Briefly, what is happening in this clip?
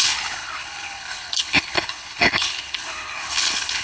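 Someone moving through dry scrub, with dry leaves and twigs rustling and crunching, and a handful of sharp cracks of breaking branches.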